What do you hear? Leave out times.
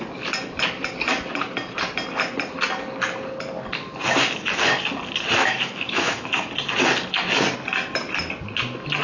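Wooden chopsticks clicking and scraping against a ceramic bowl as the last noodles are scooped up, in irregular clusters of sharp taps.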